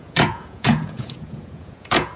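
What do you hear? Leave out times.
Hands pressing, squeezing and poking glossy slime, making sharp sticky clicks and pops.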